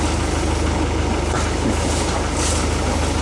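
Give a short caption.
Motorboat engine idling steadily with a low hum.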